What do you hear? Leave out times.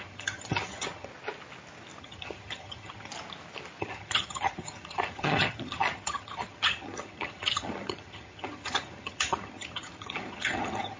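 Close-miked chewing and biting, with crunches, as a person eats a fried chicken chop (breaded meat croquette) with their hands. Short, irregular mouth sounds throughout.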